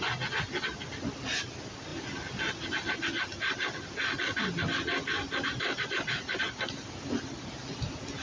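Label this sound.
marker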